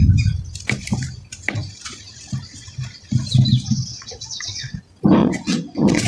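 Dry red dirt clumps crushed and crumbled by hand in a bowl: soft crunching thuds with a fine gritty crackle as the clods break and powder falls, in separate bursts, the longest and loudest near the end.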